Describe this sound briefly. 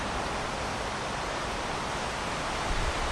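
Steady rushing outdoor noise, with uneven low rumbling gusts of wind buffeting the microphone.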